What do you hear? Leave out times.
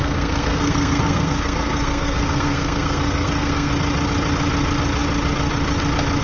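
Vehicle engines idling steadily in stopped traffic: the scooter's own engine and the box truck alongside.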